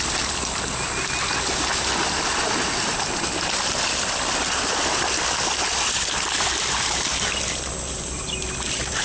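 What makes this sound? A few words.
water splashing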